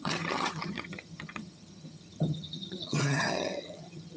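A man sighing heavily twice with effort, the second sigh voiced into a short grunt about three seconds in, with a few small clicks between them.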